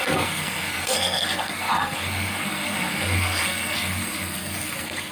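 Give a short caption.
Metal spatula scraping and knocking against a pan while stirring broccoli and potatoes, over a steady sizzle of frying.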